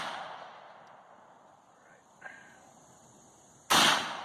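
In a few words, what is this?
rifle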